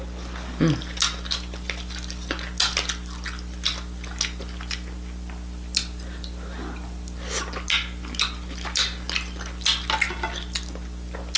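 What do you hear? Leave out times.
Close-up eating of king crab legs: irregular sharp cracks and snaps of crab shell being broken and pulled apart by hand, with wet chewing and lip smacking and now and then a clink against a glass bowl.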